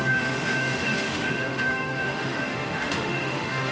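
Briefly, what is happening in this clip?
Intermodal freight train of double-stack container well cars and trailer flatcars rolling past at close range: steady noise of the wheels on the rail with frequent short knocks and a sustained high-pitched squeal.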